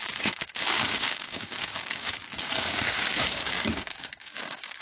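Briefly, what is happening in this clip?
Clear plastic magazine bag being torn open and pulled off, crinkling and tearing in a run of irregular bursts.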